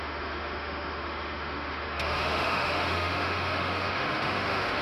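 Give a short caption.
Class 43 HST power car's Paxman Valenta V12 diesel engine running loud and steady as the train pulls away.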